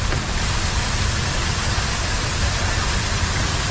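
Steady rushing of water pouring through a spillway: a constant hiss over a low rumble.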